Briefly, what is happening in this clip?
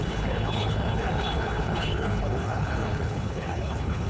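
Outdoor street ambience.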